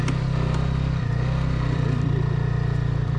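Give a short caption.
TVS Apache motorcycle engine running steadily under way in third gear on a gravel track.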